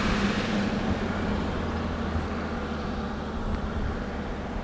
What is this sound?
Soundscapes > Nature
A car passing by on a road at close distance, creating a short doppler effect.
road, vehicle, doppler, traffic, transport, street, passing, car